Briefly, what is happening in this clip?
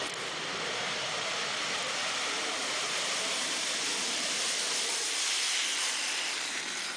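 Several F-16 fighter jets taking off in afterburner.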